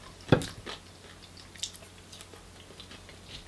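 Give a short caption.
Close-up chewing of fried chips.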